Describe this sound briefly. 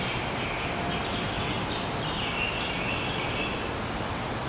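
Outdoor ambience.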